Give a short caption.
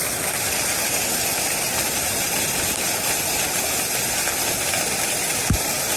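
Steady rush of a waterfall.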